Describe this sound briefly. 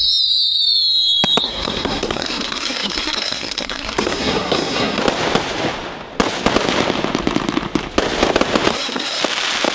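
Brothers Fireworks Airboss 500-gram combination Roman candle cake firing continuously, dense rapid pops and crackling bangs.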